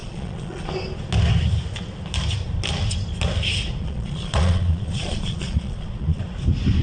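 Basketball hitting a concrete court, with two loud thuds about a second and a half and four seconds in and lighter taps between them.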